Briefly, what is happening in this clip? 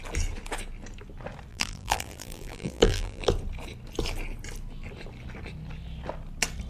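Close-miked eating of spicy instant ramen noodles: wet chewing and slurping of forkfuls, with many irregular sharp mouth clicks.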